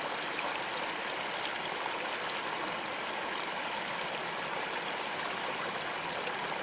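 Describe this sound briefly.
Shallow rocky stream rushing steadily over rock ledges, a constant even wash of water.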